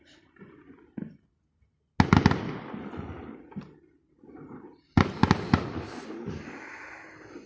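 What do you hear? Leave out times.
Aerial firework shells bursting.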